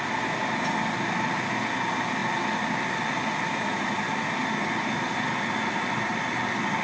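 Food processor running steadily, its blade grinding soaked chickpeas, fava beans, herbs and onion into falafel dough, with an even motor whine.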